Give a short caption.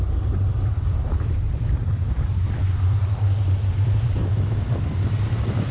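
Wind buffeting the microphone of a camera moving fast downhill: a loud, steady, deep rush with a hiss over it that barely changes.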